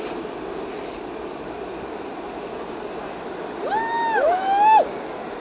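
Steady rushing of river rapids, with two high, drawn-out calls from a person's voice about three and a half seconds in, the first falling away at its end and the second rising.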